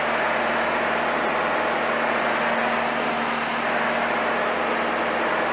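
Light aircraft's piston engine and propeller running steadily, heard inside the cockpit as an even drone with a rush of noise over it.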